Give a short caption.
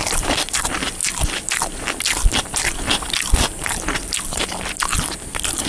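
Close-miked eating: biting, crunching and chewing, full of quick sharp clicks and crackles.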